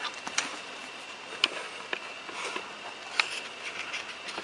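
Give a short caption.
Lowepro Classified 200 AW camera bag being handled close to the microphone: woven fabric rustling, with scattered small clicks and taps.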